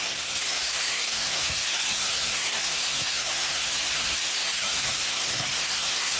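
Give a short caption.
Waterfall pouring onto rock: a steady, unbroken rush of falling water, bright and hissy.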